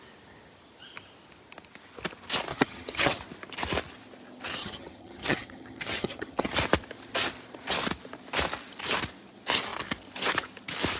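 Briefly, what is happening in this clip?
Footsteps on a snow-covered trail.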